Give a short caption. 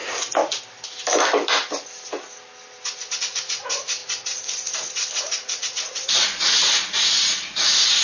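Hand-work on rubber sheet for a vise jaw.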